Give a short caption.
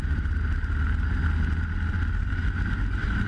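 Snowmobile engine running steadily at trail speed, heard from on board the sled.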